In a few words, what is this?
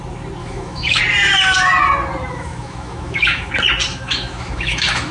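animal calls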